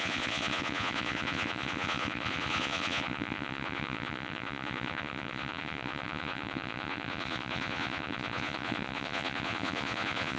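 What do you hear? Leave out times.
Engine-driven bench circular saw running steadily while its blade rips dense jackfruit wood into planks: the rapid putter of the engine under a higher whine from the blade biting through the timber.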